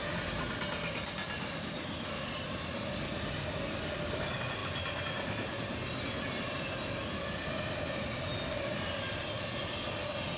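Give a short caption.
Freight train cars rolling through a grade crossing: a loud, steady rumble of steel wheels on the rails with high, wavering wheel squeal.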